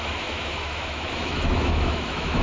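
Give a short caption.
Low rumble of a vehicle on a road, mixed with wind on the microphone, swelling and dipping irregularly.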